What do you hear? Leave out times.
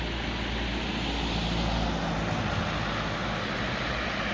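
Street traffic noise, with a car passing close by.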